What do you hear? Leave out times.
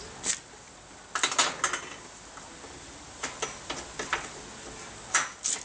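Irregular metal clanks and knocks as the steel-drum sections, lids and large pots of a barrel rocket stove are lifted off and set down, some strikes sharp and ringing.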